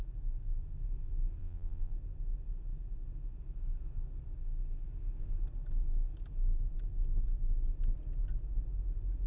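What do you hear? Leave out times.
Low, steady rumble of a car driving in slow town traffic, heard through a dashboard camera inside the cabin.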